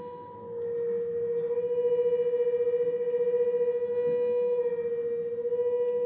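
Double bass played with the bow, holding one high sustained note with a slight regular wavering. The note swells about half a second in and dips briefly near the end at a bow change before sounding again.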